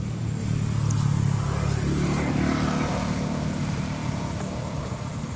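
Drone of a passing engine, swelling from about half a second in and then slowly fading.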